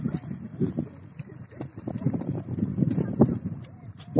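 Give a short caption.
Footsteps on a wet, muddy dirt road, an irregular run of short clicks and scuffs over rumbling wind on the microphone, with voices in the background.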